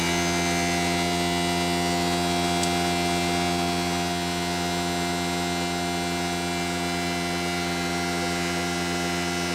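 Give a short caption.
Vacuum pump truck's engine and PTO-driven vacuum pump running at a steady, loud drone, ready to suck out a portable toilet tank.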